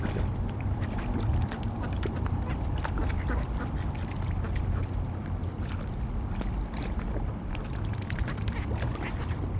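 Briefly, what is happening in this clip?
Mallard ducks quacking among other waterbirds, many short calls coming close together over a steady low rumble.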